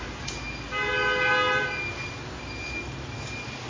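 Vehicle horn honking: a steady blast that stops just after the start, a second blast of about a second beginning about a second in, and a single sharp click between them, over a low traffic hum.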